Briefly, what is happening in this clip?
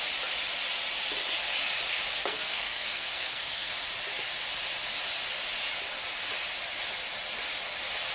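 Banana slices frying in hot ghee in a pan: a steady sizzling hiss, with a few light taps and scrapes of a spatula as they are stirred.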